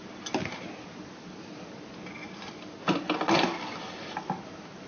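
Metal clicks and knocks as a brass Eureka electric clock movement is gripped and turned by hand: a faint click about half a second in, then a louder cluster of knocks about three seconds in.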